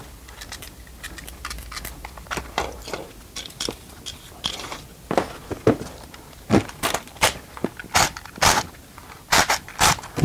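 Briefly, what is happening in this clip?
Plastic tool-battery housings being handled and taken apart on a metal workbench: irregular sharp clicks and knocks as top caps are pried loose and battery packs are picked up and set down.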